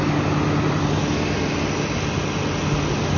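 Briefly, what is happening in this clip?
Komatsu PC360-10 excavator's diesel engine running steadily, a low even hum.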